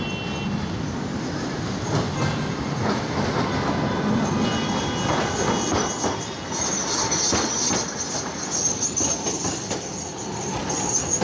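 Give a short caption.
Alexandria tram running close by: steel wheels rumbling and clacking over the rail joints.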